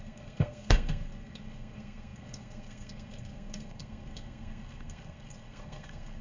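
Two sharp knocks about a second in, the second the louder: a plastic bowl set down in a stainless-steel sink. Then water dripping and draining from maesaengi seaweed pressed in a wire-mesh strainer over the sink.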